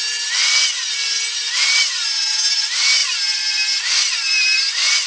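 Angle grinder grinding on a steel frame, a steady high whine whose pitch dips and recovers about once a second as the disc bears on the metal. It is grinding down spots on the frame where hooks will be welded on.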